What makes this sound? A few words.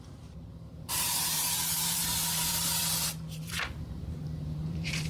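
aerosol spray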